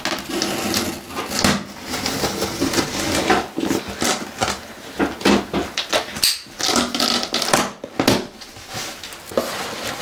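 Irregular knocks, clatter and rustling from a large cardboard package being handled and opened, with sharp clicks scattered throughout and a loud knock about one and a half seconds in.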